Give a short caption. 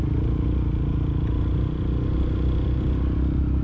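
Dirt bike engine running steadily while riding along a sandy track.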